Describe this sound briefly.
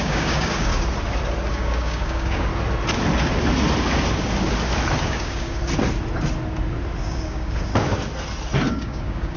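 Scrap metal and old appliances clanging and crashing as they are thrown onto a scrap pile: a long string of irregular metal impacts over a steady low rumble.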